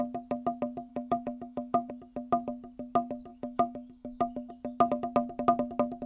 hoscheid, sound object, erdxylophon
At the Hoscheid Klangwanderweg - sentier sonore. A Sound object by Michael Bradke entitled Erdxylophon. The object consists of a wooen ground construction in the center of two benches. on top of the construction are tuned, wooden panels that can be played with two sticks. Its an outdoor instrument.
Hoscheid, Klangobjekt, Erdxylophon
Auf dem Klangwanderweg von Hoscheid. Ein Klangobjekt von Michael Bradke mit dem Titel Erdxylophon. Das Objekt besteht aus einer hölzernen Bodenkonstruktion in der Mitte von zwei Bänken. Auf der Konstruktion sind gestimmte hölzerne Elemente, die mit zwei Stöcken gespielt werden können.
Mehr Informationen über den Klangwanderweg von Hoscheid finden Sie unter:
Hoscheid, élément sonore, xylophone du sol
Sur le Sentier Sonore de Hoscheid. Un objet sonore intitulé le xylophone du sol créé par Michael Bradke.
Hoscheid, Luxembourg, 3 June, 18:51